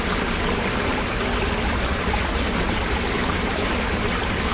stream sound 2
ambient recording of a small stream in Auckland New Zealand part 2 - this is within earshot of a road though mostly usable
stream, creek